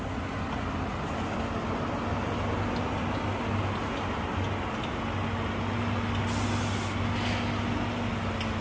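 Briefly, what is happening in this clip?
Heavy diesel engines of dump trucks and earthmoving machinery running steadily.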